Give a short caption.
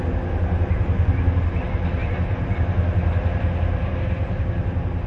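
Diesel-electric freight locomotives running in multiple and hauling a freight train, a steady low engine drone with train rumble.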